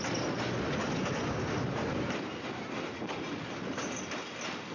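Passenger railroad car rolling across a steel truss bridge: wheels clacking over the rail joints above a steady rumble, which eases slightly about two seconds in.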